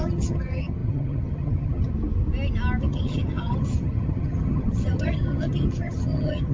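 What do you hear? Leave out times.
Steady road and engine rumble inside a moving car's cabin, with a woman talking over it.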